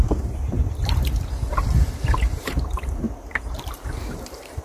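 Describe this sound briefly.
Oars rowing a small rowboat.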